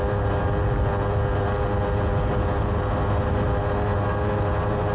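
Motorcycle engine running at a steady, unchanging pitch while riding.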